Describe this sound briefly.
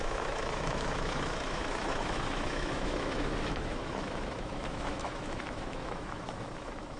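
Toyota Fortuner's 2.8-litre turbo-diesel engine running as the SUV drives a rough dirt track in four-wheel-drive high range, heard from outside the vehicle.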